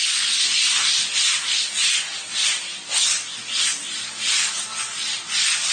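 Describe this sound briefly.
Chalkboard duster wiping a chalkboard clean in quick back-and-forth strokes.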